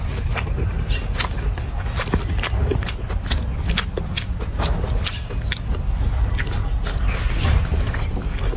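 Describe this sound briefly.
Close-up mouth sounds of eating a bowl of hot and sour noodles: slurping noodles and chewing, a dense run of sharp wet smacks and clicks, over a low steady rumble.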